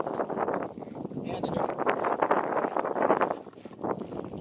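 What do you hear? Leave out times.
Close scraping and rustling from climbing down the Half Dome cable route: gloved hands sliding along the steel cables and boots scuffing on granite.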